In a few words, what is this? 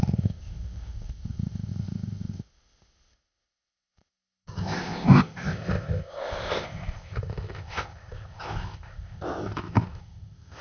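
leopard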